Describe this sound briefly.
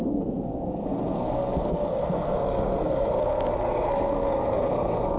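Dielectric coolant boiling in a two-phase immersion cooling tank around overclocked Whatsminer M30S++ bitcoin miners, with a steady low hum.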